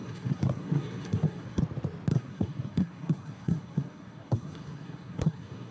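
Footballs being struck in quick passing on a grass pitch: irregular sharp thuds, two or three a second.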